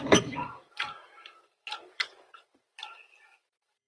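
A person chewing close to the microphone, with wet lip smacks and sharp mouth clicks. The clicks come thick in the first second, then singly about a second apart, and stop a little before the end.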